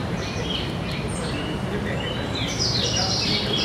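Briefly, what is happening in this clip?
Birds chirping with many short, quick calls over a steady background hum.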